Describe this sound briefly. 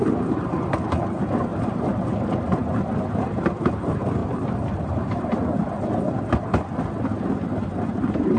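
Miniature-railway bogie wagon running along the track, heard close to its wheels: a loud, steady rumble of steel wheels on rail with irregular sharp clicks.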